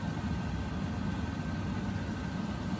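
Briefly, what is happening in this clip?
Steady low rumbling roar with a constant thin whine above it, holding level throughout, typical of a kitchen extractor fan running over the stove.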